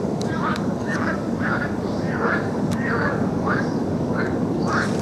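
Pond frog chorus: short croaks like duck quacks, repeating about twice a second over a steady low background noise.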